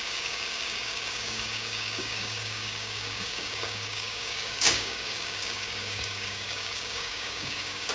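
Chunks of beef searing in a cast-iron pot, sizzling steadily, with a single sharp knock about four and a half seconds in.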